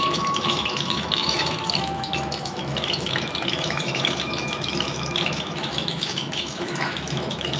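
Samosas sizzling in hot oil in an aluminium kadai as they are slid in one by one to deep-fry: a steady crackling hiss.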